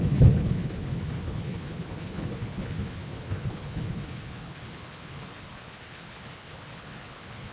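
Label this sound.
thunderstorm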